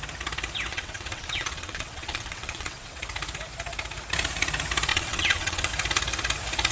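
Tractor engine idling: a low, fast chugging that steps up in loudness about four seconds in.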